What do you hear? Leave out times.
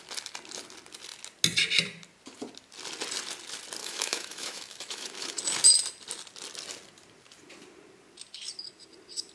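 Small clear plastic parts bag crinkling as it is cut open with scissors and handled.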